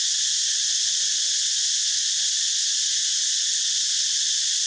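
Steady chorus of insects: a loud, even, unbroken high hiss.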